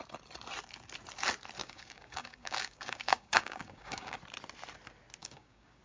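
Foil Pokémon card booster pack being torn open and crinkled by hand as the cards are pulled out: a dense run of crackles that stops near the end.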